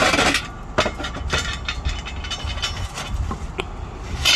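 Metal charcoal chimney starter full of briquettes handled on the grill grate: a rattling clank at the start, a few light knocks, and another clank near the end as it is set down over the lit fire starters.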